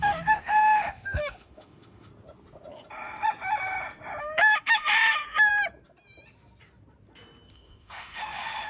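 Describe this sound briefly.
Gamecock roosters crowing in about five bouts, several birds overlapping and answering one another.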